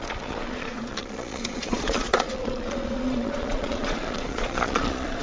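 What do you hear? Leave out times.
Mountain bike ridden over a dirt trail: steady tyre and wind noise with scattered rattles and knocks from the bike, under a steady hum.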